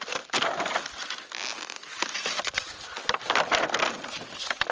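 Crinkling and crackling of a plastic bottle and dry debris being handled and poked through, a dense run of irregular crackles and clicks.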